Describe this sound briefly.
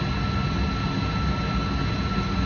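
A McDonnell Douglas MD-88's rear-mounted Pratt & Whitney JT8D turbofans at idle, heard inside the cabin: a steady low rumble with two steady whining tones, one higher than the other.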